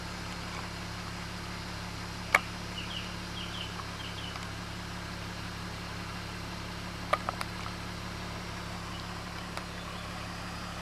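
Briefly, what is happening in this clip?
BMW E46 320Ci's straight-six engine idling steadily.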